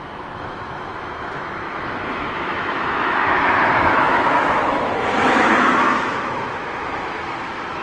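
A vehicle passing by: its noise swells, peaks sharply about five to six seconds in, and fades away.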